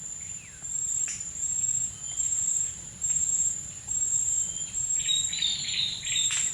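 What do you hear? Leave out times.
Birds calling: scattered thin chirps.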